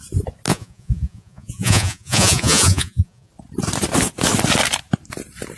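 Handling noise: irregular rustling and scraping of the flight suit's fabric against the phone's microphone as the phone is moved, with a sharp knock about one and a half seconds in.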